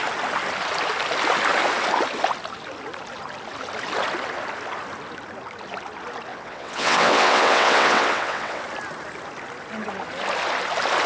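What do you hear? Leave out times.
Small waves breaking and washing ashore.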